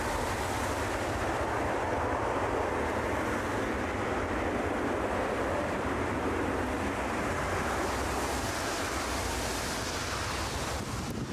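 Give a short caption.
Airbus A380 jet engines running loud during the landing rollout on a wet runway: a steady, deep rushing roar mixed with the hiss of spray thrown up by the wheels.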